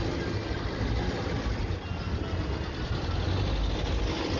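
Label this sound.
vehicle engine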